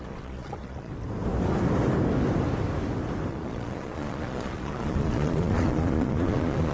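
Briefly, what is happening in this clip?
Small waves washing onto a sandy beach.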